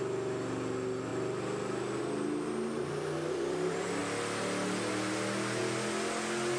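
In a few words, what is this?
engine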